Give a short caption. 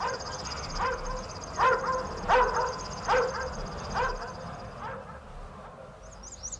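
Water splashing and lapping as someone wades and swims, under a steady high-pitched insect trill. After the splashing stops, a bird gives one quick descending trill of chirps.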